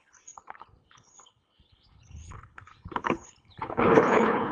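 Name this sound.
bird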